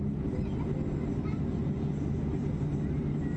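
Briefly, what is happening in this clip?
Boeing 737-400 cabin noise with its CFM56-3 turbofan engines running at idle: a steady low rumble and hum heard from inside the passenger cabin.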